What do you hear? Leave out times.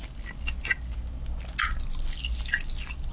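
Close-up chewing and wet mouth smacks of a person eating chicken biryani by hand.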